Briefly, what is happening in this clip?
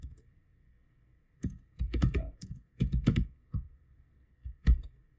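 Computer keyboard typing in short bursts of keystrokes, with pauses between the groups.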